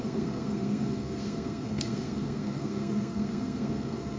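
Steady low machine hum, with one light click about one and a half seconds in.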